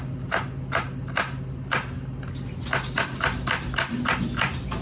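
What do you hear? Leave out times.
Kitchen knife chopping and mincing garlic on a plastic cutting board.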